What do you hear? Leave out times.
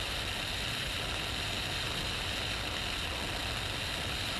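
Cruiser motorcycle engine running steadily at road speed, heard from the rider's seat with wind rushing over the microphone.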